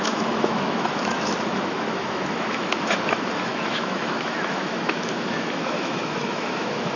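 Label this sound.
ambient noise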